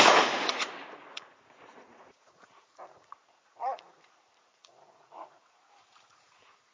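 A rifle shot with a long echoing tail, then the short yelps of hunting dogs worrying the downed wild boar: one clear yelp about four seconds in and a fainter one over a second later.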